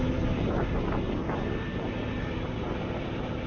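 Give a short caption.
John Deere 7250 self-propelled forage harvester running while chopping corn: a steady engine and machinery drone with a low hum.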